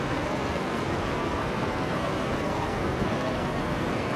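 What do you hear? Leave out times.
Steady rush of fast river water running over shallow rocks.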